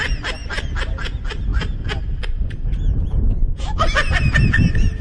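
A person laughing in quick, repeated bursts that trail off, then a second burst of laughter about three and a half seconds in.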